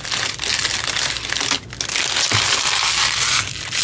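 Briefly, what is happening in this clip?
Foil trading-card pack wrappers being torn open and crinkled by hand, in a long run of uneven crackling.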